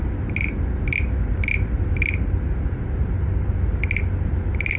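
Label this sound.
frog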